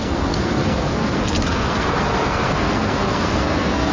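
Steady rushing of river water flowing over and around rocks, with a few brief faint ticks about one and a half seconds in.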